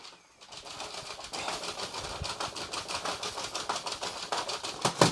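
Loose grain rattling inside a switched-off ROIDMI X30 Pro cordless stick vacuum as it is shaken, a fast, even clatter of many small clicks a second, with a louder knock about four and a half seconds in. The debris stays in the vacuum, held back by its one-way valves.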